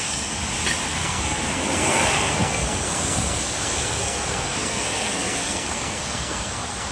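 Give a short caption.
Wind buffeting the microphone outdoors.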